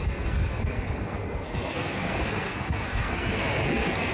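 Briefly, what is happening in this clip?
Sea waves washing onto a sandy beach as the tide comes in, a steady rushing surf, with wind buffeting the microphone in low rumbles.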